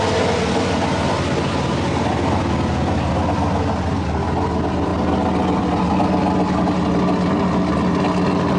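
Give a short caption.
Car engine idling steadily, loud and close.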